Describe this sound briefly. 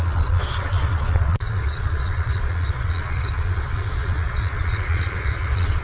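Crickets chirping in short, evenly repeated high pulses, over a steady low background rumble.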